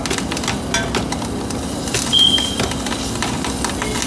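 A utensil stirring melting butter in a stainless steel saucepan, with scattered light clicks and crackling sizzle as water on the hot pan spits. A faint steady hum runs underneath, and a brief high tone sounds about two seconds in.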